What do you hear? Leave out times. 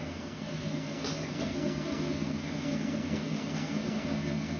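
A 460 cubic-inch Ford big-block V8 with headers and two-chamber Flowmaster mufflers, idling steadily.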